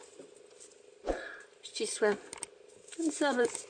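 A woman's voice in short soft snatches, with a single sharp knock about a third of the way in, over a faint steady hum.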